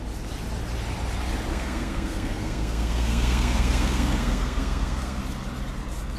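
A car driving past on the road, its tyre and engine noise swelling to a peak about halfway through and fading away, over a steady low rumble.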